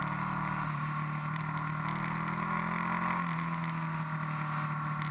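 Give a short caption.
Motorcycle engine heard from on board at riding speed, its pitch falling and rising as the rider eases off and opens the throttle through the bends.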